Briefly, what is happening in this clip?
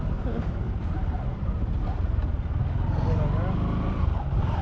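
The engine of a road vehicle running steadily while driving, with a continuous low rumble.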